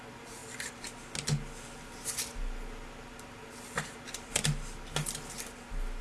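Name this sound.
clicks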